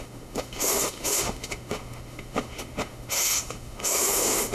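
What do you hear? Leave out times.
Close-miked eating of rice noodles and fresh lettuce: steady wet chewing and crunching, broken by several louder slurps of noodles spread through.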